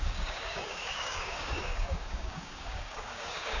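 Trackside sound of 1/10-scale electric 2WD off-road RC buggies racing: a faint wavering motor whine about a second in, over a steady hiss and low rumble.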